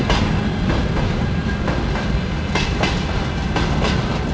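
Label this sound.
freight train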